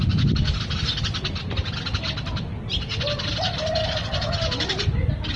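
Wild birds calling in a longan tree: a rapid, pulsing chatter in several bursts, with a lower wavering call about halfway through. A couple of low thumps about half a second in are the loudest sounds.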